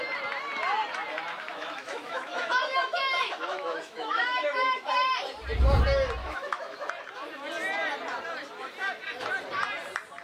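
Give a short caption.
Overlapping voices of footballers and onlookers calling and chattering around the pitch, several at once.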